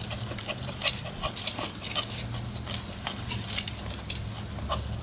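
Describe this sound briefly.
Schipperke puppy digging in garden dirt, its paws scratching and scraping the soil in a quick, irregular run of strokes, over a steady low hum.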